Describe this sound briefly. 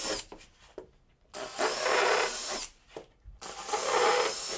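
Makita 18V cordless drill boring a series of holes through plywood.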